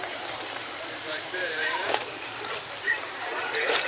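Indistinct voices of people talking in the background, with a few sharp clicks near the end.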